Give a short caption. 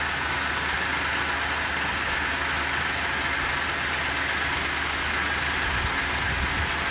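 Skip loader truck's diesel engine idling steadily.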